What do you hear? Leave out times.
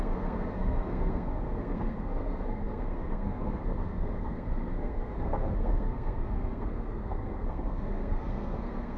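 Engine and road noise heard from inside a moving vehicle's cab: a steady low rumble with a constant hiss of tyres on wet road.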